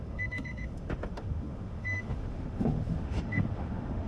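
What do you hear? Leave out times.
A low steady vehicle rumble inside a parked car.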